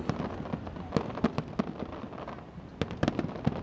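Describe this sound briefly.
Aerial fireworks bursting.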